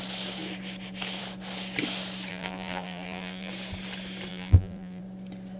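A dry clothes iron sliding back and forth over a sheet of coffee-dyed paper laid on a towel, a rustling hiss with small scrapes, stopping with one thump a little before the end.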